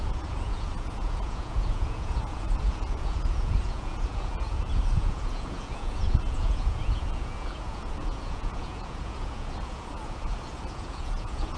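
Wind buffeting the microphone as a gusty low rumble, with faint bird chirps and a single louder bump about six and a half seconds in.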